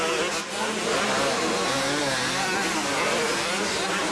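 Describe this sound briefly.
Several motocross bikes racing on a dirt track, their engines revving up and down with a constantly wavering pitch as they pass, corner and jump.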